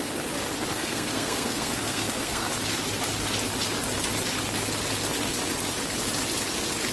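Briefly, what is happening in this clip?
Steady rain falling on a paved alley, with many separate drops ticking close by.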